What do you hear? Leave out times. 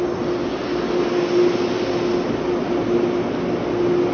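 A steady mechanical drone with one constant humming tone running through it, like a large engine or machine running.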